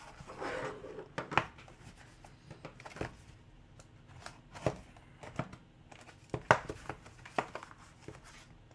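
A cardboard trading-card box in plastic wrap and a folding utility knife being picked up and handled: scattered light clicks, taps and rustles, with a few sharper clicks among them.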